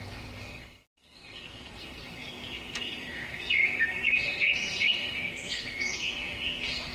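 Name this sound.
bird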